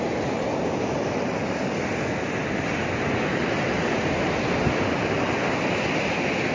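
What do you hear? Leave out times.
Ocean surf breaking and washing up a sandy beach in a steady rush of noise, with wind blowing across the microphone.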